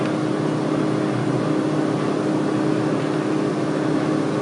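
A steady machine hum made of several held tones, unchanging throughout.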